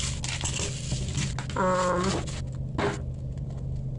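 A clear vinyl binder and plastic cash envelopes being handled: several sharp clicks and taps, the loudest about three seconds in, over a steady low hum.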